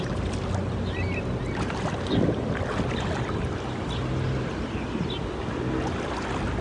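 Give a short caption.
A hooked cichlid splashing and thrashing at the water's surface several times as it is played in on rod and line.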